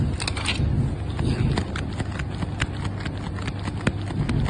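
Handling noise from a foldable phone being held and bent at its hinge: light, irregular clicks and taps, several a second, over a low steady rumble.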